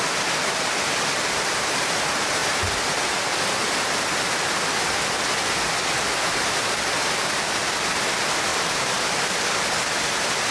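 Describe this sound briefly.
Steady, even rushing noise of outdoor forest ambience.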